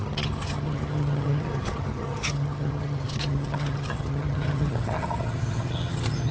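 Fresh fava bean pods being split open by hand, with scattered small snaps and clicks as the beans are pressed out and drop onto a wooden tray. A steady low hum runs underneath, louder from about five seconds in.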